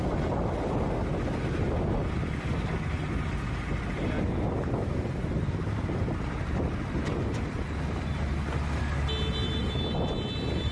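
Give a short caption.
Steady road traffic noise with vehicle horns honking.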